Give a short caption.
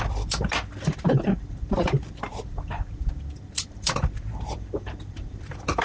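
Scissors snipping flower stems during flower arranging: a string of irregular sharp snips and clicks.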